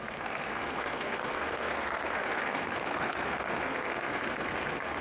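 Audience applauding: many people clapping together, the clapping swelling over the first second and then holding steady.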